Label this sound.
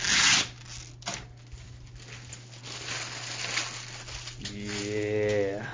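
plastic film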